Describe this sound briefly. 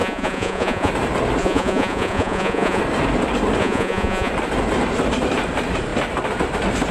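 A GEU-40 diesel locomotive sounds its multi-tone horn as it passes, the chord dipping in pitch, over the low rumble of its engine.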